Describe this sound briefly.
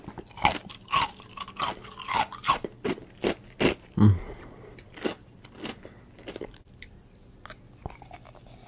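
Close-up crunchy chewing of ice dusted with cornstarch.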